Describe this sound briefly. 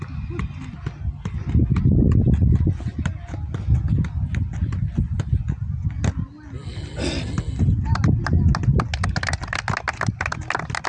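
A football being juggled on a foot, a run of short knocks as it is kicked up again and again, under the chatter of watching children.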